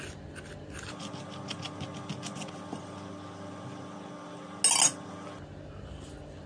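Light, quick scrapes and clicks of a knife spreading Nutella on a crumpet. A little after four and a half seconds in come two sharp clinks against a ceramic plate, the loudest sounds here.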